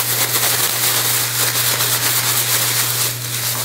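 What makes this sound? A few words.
plastic bag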